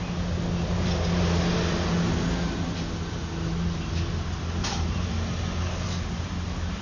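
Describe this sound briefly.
Road traffic passing close by.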